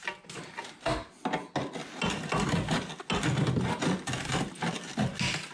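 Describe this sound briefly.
Rusty car sheet metal being wrenched and worked loose by hand after its spot welds were drilled out.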